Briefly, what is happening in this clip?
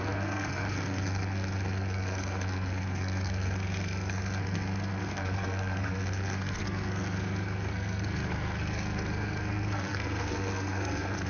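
Kawasaki EN500 Vulcan's parallel-twin engine running at cruising speed, a steady low drone that shifts pitch a few times, with wind and road noise over it.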